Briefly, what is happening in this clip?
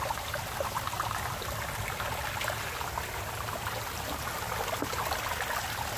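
Spring water trickling and splashing down a rock face onto stones: a steady patter of small splashes.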